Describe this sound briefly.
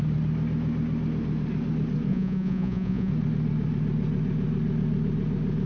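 Volvo T5 turbocharged five-cylinder engine's first start on a newly installed MaxxECU.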